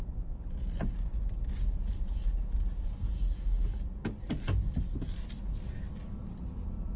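Inside a moving car's cabin: steady low engine and road rumble from slow driving on wet streets, with a few scattered sharp clicks and a brief hiss partway through.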